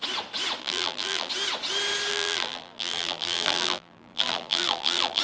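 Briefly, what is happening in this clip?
Cordless drill boring dowel holes through a dowel jig into the edge of a southern yellow pine board, its motor whining in many quick trigger bursts.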